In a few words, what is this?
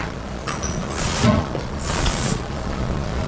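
spray hose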